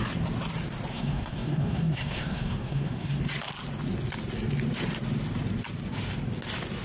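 A dry, crumbly sand block crunching and breaking apart as hands squeeze it, with grit and powder falling away. Sharp crackles come all through, the loudest crunch about three and a half seconds in.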